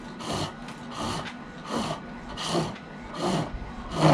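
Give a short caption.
Green silver birch being turned on a foot-powered pole lathe.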